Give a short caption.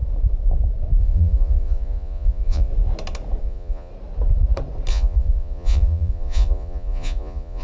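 Socket ratchet clicking in uneven runs while motorcycle fork yoke pinch bolts are loosened, with low thumps of the tool and hands knocking against the handlebar area.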